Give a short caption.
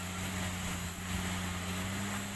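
Komatsu PC300 excavator's diesel engine running steadily as it works, its pitch shifting a little up and down under changing load.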